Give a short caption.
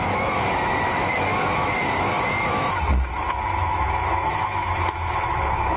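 Light modified pulling tractor's engine running at full throttle under load, its pitch wavering slightly.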